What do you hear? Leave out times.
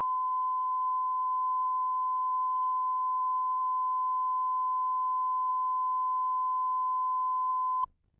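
Steady 1 kHz line-up test tone.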